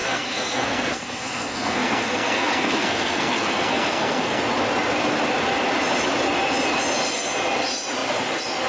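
Freight train of empty intermodal well cars and flatcars rolling past, its steel wheels running steadily over the rails with a faint, steady wheel squeal.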